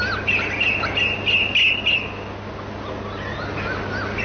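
Recorded peacock (Indian peafowl) calls played through a landline telephone handset: a run of short, high, repeated notes, about three a second, then another run near the end, over a steady low hum.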